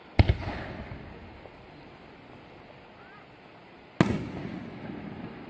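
Aerial firework shells booming twice, about four seconds apart, each loud bang followed by an echo that dies away over a second or two.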